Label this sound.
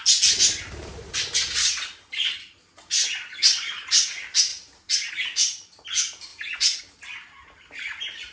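budgerigar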